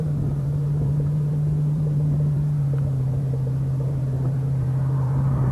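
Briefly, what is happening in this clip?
A 1991 Corvette convertible's V8 running steadily at cruise.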